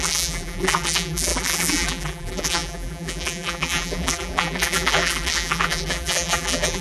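A small supplement stick sachet being crinkled and torn open by hand, a run of irregular crackles with a sharper one about one and a half seconds in.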